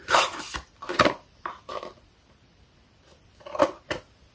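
A small cardboard carton being handled and opened and a cream jar slid out of it, as a series of short rustles and scrapes: several in the first two seconds, a lull, then a few more near the end.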